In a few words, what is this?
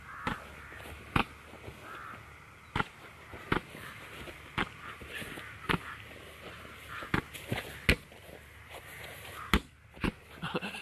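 beach ball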